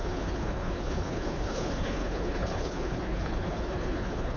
Brno, ÚAN Zvonařka, Brno-Brno-střed, Česko - Central station atmoshere
Zoom H6 + 2 Earsight mics.
Bus central station and there... a beautiful atmosphere is created under the large roof. Taken at a quiet time with little traffic.
Jihovýchod, Česko, May 2022